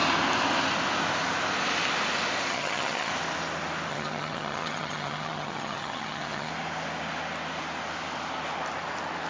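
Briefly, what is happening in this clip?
Highway traffic passing.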